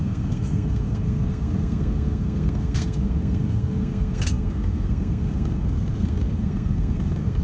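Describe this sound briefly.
Cabin noise of an Airbus A320-232 taxiing: a steady low rumble from its IAE V2500 engines at idle and the rolling airframe.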